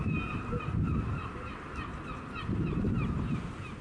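Birds calling outdoors: a run of short, repeated honking calls, several a second, over a low rumble, fading out near the end.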